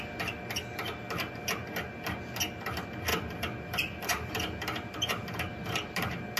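Light, irregular clicking and ticking, several clicks a second, as the metal nozzle cone is turned by hand onto the threads of a CO2 laser head, over a steady low hum.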